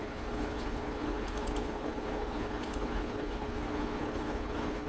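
A few light computer clicks over a steady electrical hum: a small cluster about one and a half seconds in, then single clicks near the middle and near the end.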